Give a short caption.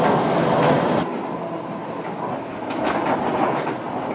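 Narrow-gauge panoramic train running, with a small diesel locomotive.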